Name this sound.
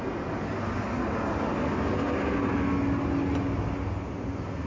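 passing vehicle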